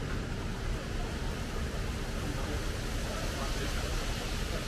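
Steady city street noise: a constant low rumble of traffic with people's voices mixed in.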